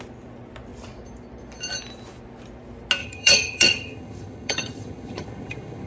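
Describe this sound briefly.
Steel parts clinking and clanking together with a short bell-like ring.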